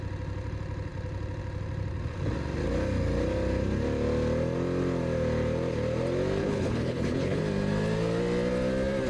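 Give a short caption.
BMW F850 GS's parallel-twin engine idling at a standstill.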